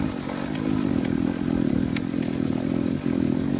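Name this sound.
brush cutter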